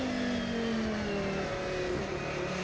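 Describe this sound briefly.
Volvo 850 BTCC race car's naturally aspirated 2-litre five-cylinder engine, loud on track.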